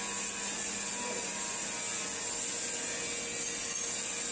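Electric arc welding on steel beams, crackling and hissing steadily, over a steady hum.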